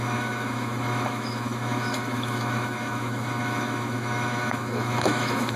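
A low steady hum, with two short clicks a little after four and a half seconds in.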